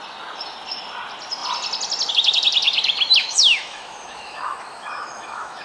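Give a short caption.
Forest ambience.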